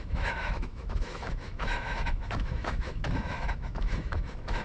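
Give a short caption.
A runner panting hard, with rhythmic footfalls on the paved lane as the pace picks up.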